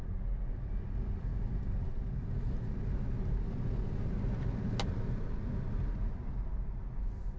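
Cabin noise of a Volkswagen ID.5 Pro electric car in a hard full-throttle acceleration from a standstill, then slowing: a steady rumble of road and wind noise. A single sharp click about two-thirds of the way through.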